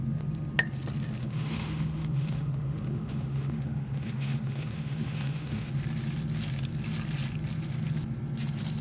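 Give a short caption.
A metal spoon clinks against a ceramic cup several times while a rice ball is rolled in flour, with rustling of gloved hands and breadcrumbs as it is coated. A steady low hum runs underneath.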